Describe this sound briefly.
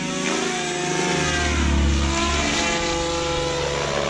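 SAB Goblin 630 electric RC helicopter flying freestyle, its main rotor at about 2,000 rpm headspeed. The rotor and motor whine sweeps up and down in pitch over and over as it manoeuvres and passes.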